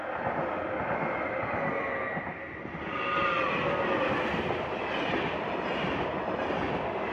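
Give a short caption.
Trains passing close by at speed.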